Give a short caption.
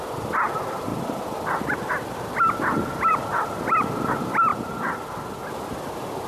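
Estonian hounds baying on a hare's trail, a run of repeated yelping calls.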